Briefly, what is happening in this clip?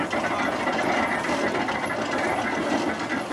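Horse-driven threshing machine running, a steady dense mechanical clatter and rattle of its gearing and drum.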